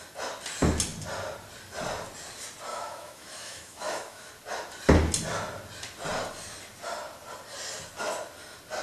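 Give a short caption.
One-arm kettlebell long cycle reps on a rubber mat.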